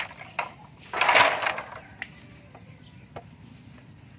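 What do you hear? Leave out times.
Bamboo poles and bark lashings being handled: scattered sharp knocks and cracks as the poles strike each other, with several short bursts of rustling and scraping.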